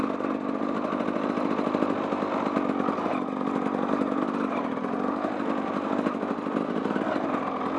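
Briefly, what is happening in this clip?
Off-road vehicle engine running steadily while riding a trail, its pitch shifting a little with the throttle.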